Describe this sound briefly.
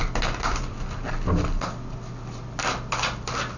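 Tarot cards being shuffled and handled: runs of quick, light card clicks and flicks, over a faint steady hum.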